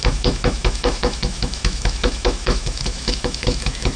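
VersaMark ink pad tapped over and over onto a rubber background stamp, a quick run of light taps at about six a second as the stamp is inked.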